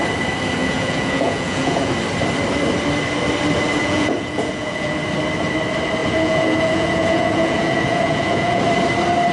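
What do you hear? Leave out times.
A Southeastern Electrostar electric multiple unit moving along the platform, with a steady high-pitched whine and wheels clicking over rail joints now and then.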